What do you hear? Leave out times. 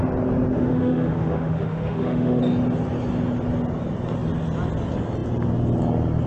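Motor vehicle engine running slowly and steadily with a low, even hum, as a car moves in at walking pace.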